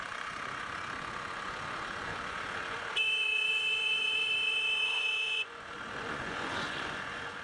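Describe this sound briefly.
Wind rush and running noise of a motorcycle being ridden along a road.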